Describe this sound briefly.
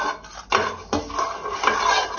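A steel spoon scraping and clinking around the inside of a round tin pan, spreading ghee to grease it, in runs of strokes with a few brief pauses.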